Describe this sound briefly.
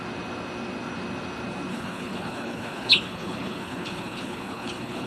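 Female boat-tailed grackle calling and singing.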